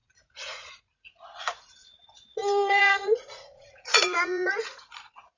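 Stainless steel bowls and cups clinking and scraping as rice is eaten by hand. A toddler gives two high-pitched calls in the middle.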